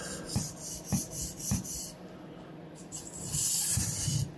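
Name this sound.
whetstone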